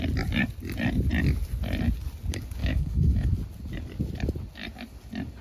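Several pigs grunting, with many short, irregular grunts that come thick and fast, the loudest about three seconds in.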